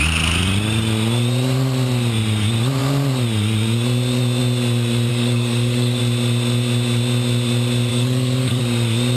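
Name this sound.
drone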